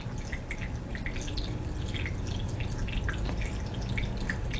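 Decorative barrel-style tabletop water fountain trickling: many small, irregular drips and splashes of water falling from the spout into the tiers.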